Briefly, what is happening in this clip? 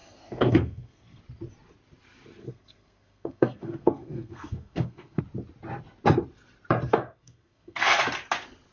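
Cordless drill/driver whining as it drives a wood screw into the plywood cabinet.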